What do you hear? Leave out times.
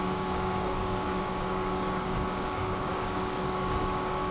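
Steady electrical hum with a hiss beneath it, several fixed tones held at an even level with nothing else happening.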